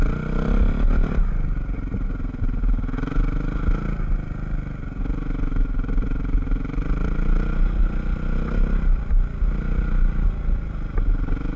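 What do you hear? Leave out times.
Dirt bike engine heard from the rider's helmet camera, its pitch repeatedly rising and falling as the throttle is opened and closed and the gears are changed.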